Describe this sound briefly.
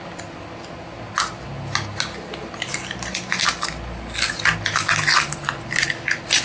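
Small plastic kit parts being handled and fitted together by hand.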